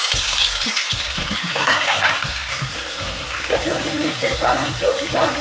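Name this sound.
frying onions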